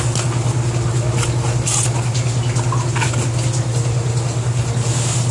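Cardboard shipping box being handled, its flaps and the packed cartons inside giving a few short rustles and taps, over a steady low hum.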